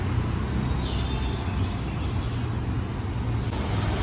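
Steady low background rumble of distant traffic, with a few short bird chirps about a second in.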